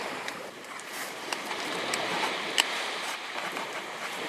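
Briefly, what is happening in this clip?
Waves washing on a shingle beach.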